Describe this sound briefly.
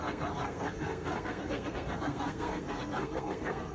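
Handheld torch clicking on and hissing steadily as it is passed over wet acrylic pouring paint.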